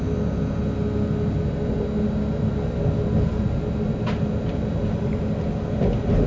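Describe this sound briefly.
Kiha 283 diesel multiple unit running under power, a steady diesel engine drone with wheel and rail noise.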